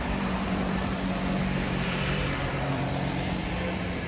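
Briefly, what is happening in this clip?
City street traffic: car engines running with a low rumble and a steady hum.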